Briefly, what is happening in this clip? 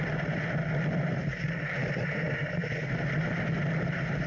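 Wind rushing over a body-worn camera's microphone as the rider moves down a ski slope, mixed with the hiss of sliding on snow.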